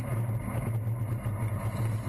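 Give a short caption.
Steady, loud, muffled low drone of a bicycle ride on wet streets, picked up by a handlebar-mounted GoPro Hero 2: road vibration and wind rumble with almost no high sound.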